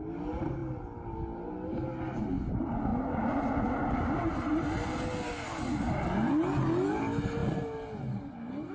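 Drift car's engine revving up and down hard as it slides past, with tyres screeching on the asphalt. Loudest in the middle as the car comes closest, fading toward the end.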